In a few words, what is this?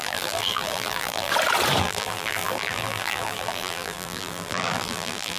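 animal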